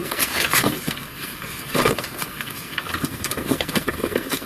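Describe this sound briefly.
Scattered light clicks and knocks of hands handling a steel lathe cutting tool and its small carbide plate on a workbench.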